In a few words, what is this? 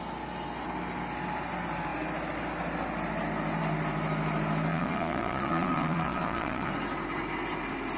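tractor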